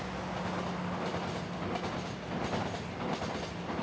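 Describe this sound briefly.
Freight train hauled by two DD51 diesel-hydraulic locomotives approaching and passing.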